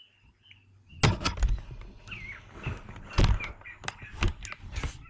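A laptop being handled and its screen tilted, picked up close by its own microphone: a run of loud knocks and thumps with rubbing between them, starting about a second in.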